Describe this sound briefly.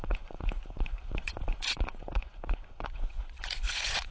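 Rumbling, rubbing noise from a camera worn on a dog's back as the dog moves through the woods.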